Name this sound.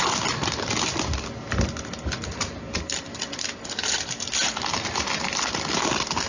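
foil wrapper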